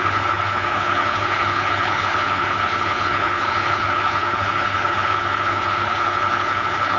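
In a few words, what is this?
lathe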